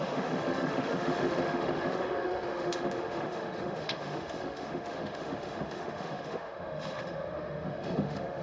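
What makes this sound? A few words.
potter's wheel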